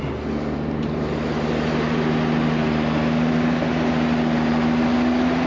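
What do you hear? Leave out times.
New Holland T6 tractor's diesel engine running steadily as the tractor drives in close.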